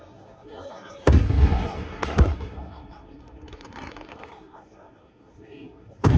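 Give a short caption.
Aerial firework shells bursting.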